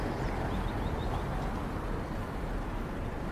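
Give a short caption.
Steady road traffic noise: an even low rumble with a hiss over it, no single vehicle standing out.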